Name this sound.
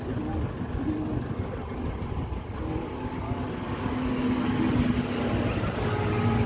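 car engine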